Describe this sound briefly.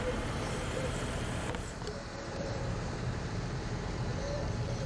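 Diesel tractor engines running close by as a convoy of tractors drives past, loud and steady.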